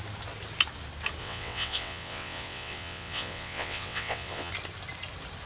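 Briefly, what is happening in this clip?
A person eating fried chicken by hand.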